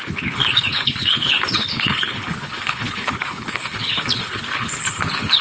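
Bicycle rolling along a forest track: a dense, uneven crunching and rattling from the tyres and bike, while small birds chirp repeatedly.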